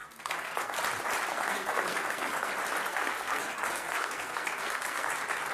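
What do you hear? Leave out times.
Audience applauding.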